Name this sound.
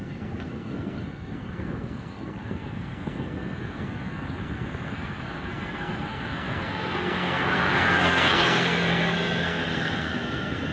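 motor vehicle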